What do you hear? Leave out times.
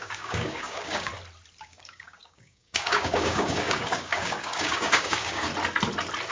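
Water sloshing and splashing in a bathtub, in two stretches.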